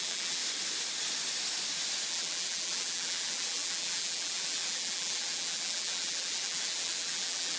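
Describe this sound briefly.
Shelled corn pouring in a heavy stream from a wagon chute into a grain auger's hopper, a steady, loud hiss of rushing kernels.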